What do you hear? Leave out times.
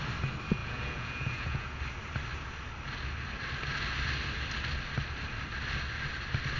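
Wind rushing over the microphone of a moving bicycle, mixed with the steady noise of road traffic and tyres on the street, with small irregular knocks.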